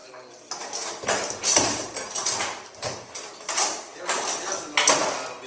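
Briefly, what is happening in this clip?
Metal clamps and hand tools clinking and clattering in several sharp knocks while a steamed wooden rub rail is being clamped onto a boat hull, with men's voices talking indistinctly.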